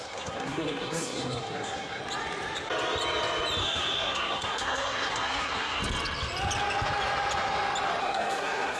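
Basketball game sound from the arena: a ball bouncing on the court with short knocks, over crowd noise. The crowd gets louder a little over a third of the way in.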